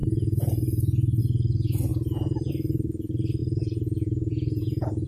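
A mesh net bag and dry grass rustling in short scattered bursts as the bag is handled, over a steady low pulsing drone that is the loudest sound.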